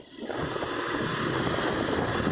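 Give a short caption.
Motorcycle on the move, filmed from the bike.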